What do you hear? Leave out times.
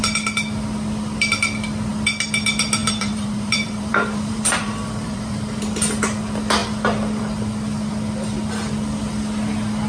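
Hibachi chef's metal spatula clinking against a metal seasoning shaker and the steel griddle.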